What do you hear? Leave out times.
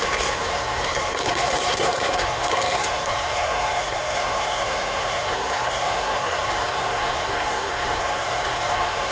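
KitchenAid Classic stand mixer running steadily with its wire whisk, beating instant pudding mix into milk in a steel bowl.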